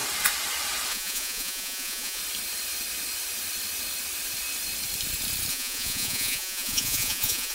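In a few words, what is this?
hand tool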